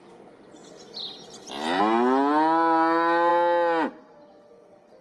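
A young cow mooing once, a single long call of about two seconds that rises in pitch at the start, holds steady, then cuts off suddenly.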